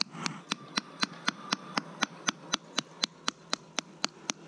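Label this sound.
metal knocking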